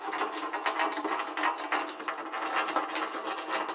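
Chipping hammer knocking and scraping at weld spots on galvanized steel C-channel, chipping off welding slag, in quick, irregular strokes.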